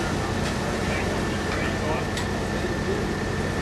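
Nitro-burning supercharged AA/FC funny car engine idling steadily during a pit warm-up, with shouted voices over it.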